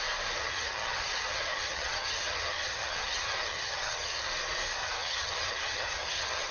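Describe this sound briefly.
Aluminium Brembo brake caliper half being wet-sanded by hand in figure eights on 600-grit wet/dry paper over flat glass.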